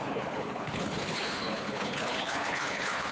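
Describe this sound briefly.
Futsal ball kicks and bounces echoing in a sports hall, with players shouting.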